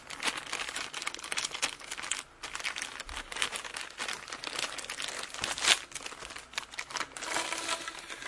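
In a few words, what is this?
plastic wrap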